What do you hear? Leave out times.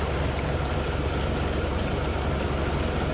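A fishing boat's engine running steadily, a constant low drone with a steady hum above it, over a rush of wind and water.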